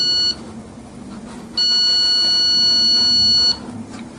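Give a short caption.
Handheld stud and cable detector beeping: a short chirp.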